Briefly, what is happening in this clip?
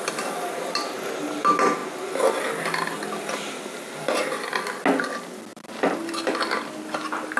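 Metal ladle stirring boiled chickpeas into a thick masala in a pressure cooker, with irregular clinks and scrapes of metal on the pot's rim and sides.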